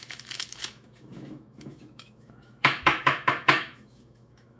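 Foil booster-pack wrapper crinkling in the hands for about the first second, then quieter handling. About three seconds in comes a quick run of four or five rasping scrapes as trading cards are handled.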